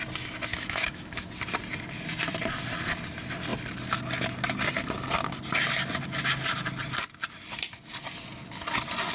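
Cardboard phone box being handled: the stiff lid and inner tray scrape and tap as they are moved, then paper leaflets rustle as they are pulled out near the end.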